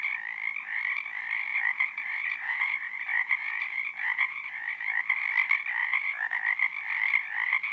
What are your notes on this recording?
Metabolic Studio Sonic Division Archives: Recording of Frogs taken at midnight on Owen's River Bank. Recorded on Zoom H4N